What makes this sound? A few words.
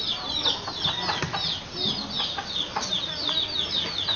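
chicken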